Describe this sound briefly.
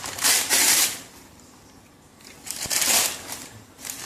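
Gift wrapping paper being ripped and crinkled by hand as a present is unwrapped, in two loud spells.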